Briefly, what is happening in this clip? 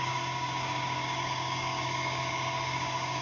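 Electric motor running steadily at full speed, spinning a wooden disc set with magnets inside a copper pipe coil: an even hum with a whirr of air from the disc. The motor is working against the eddy-current drag of the coil, drawing about 710 watts.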